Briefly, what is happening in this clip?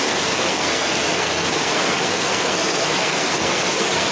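River water rushing steadily, an even unbroken hiss with no other distinct sounds.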